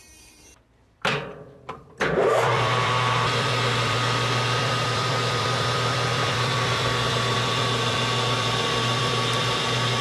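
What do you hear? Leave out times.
A couple of short knocks.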